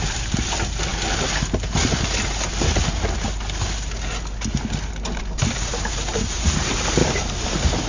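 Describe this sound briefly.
Black plastic rubbish bag crinkling and rustling as gloved hands rummage through it in a wheelie bin, with scattered clicks and knocks of paper, packaging and containers being shifted.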